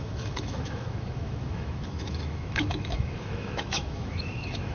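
A removed circuit board with a metal shield can being handled and turned over: a few light clicks and taps, the strongest two in the middle of the stretch, over a low steady background.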